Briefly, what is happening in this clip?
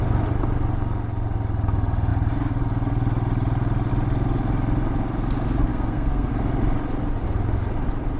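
Motorcycle engine running at a steady, low pitch while riding along a gravel road.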